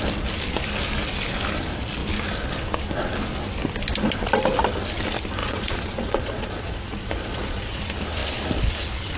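Mountain bike rolling along a leaf-covered dirt forest trail: steady tyre noise over soil and leaves, with a quick cluster of sharp clicks and rattles from the bike about three and a half to four and a half seconds in and another single click about a second later.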